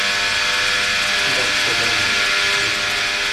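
A steady buzzing hum with hiss, even in level throughout, with a faint murmur of a voice about one and a half seconds in.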